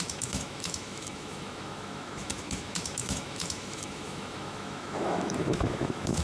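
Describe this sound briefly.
Computer keyboard typing in several short runs of irregular keystrokes, with pauses between them.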